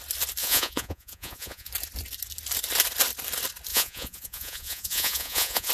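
Shiny plastic bags crinkling and tearing as 80mm cooling fans are pulled out of their packaging by hand, a dense irregular crackle.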